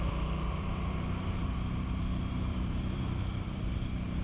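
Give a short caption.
An engine running steadily at a constant speed.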